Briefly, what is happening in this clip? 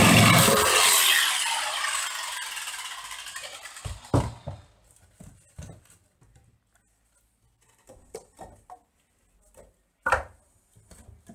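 DeWalt jigsaw running through a wooden pallet board.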